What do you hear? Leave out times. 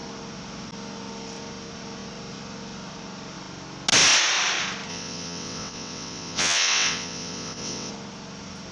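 Nitrogen triiodide touch powder detonating at a touch.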